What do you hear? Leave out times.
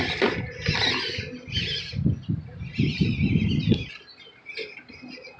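Radio-controlled WPL B-36 scale truck crawling in stop-start bursts over dry pine needles, grass and twigs. Its electric motor and gearbox give a faint whine, with crackling and rustling of the dry litter under the tyres.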